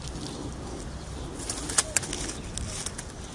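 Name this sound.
outdoor ambience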